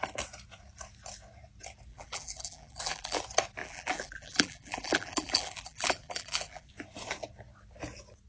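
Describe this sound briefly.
A silicone pop-it bag being handled and small plastic beads and sprinkles tipped out of it into a glass dish: a stream of small clicks and crackles.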